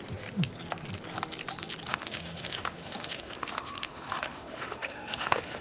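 Someone crunching and chewing a whole langoustine, shell and all, with many sharp cracks and clicks.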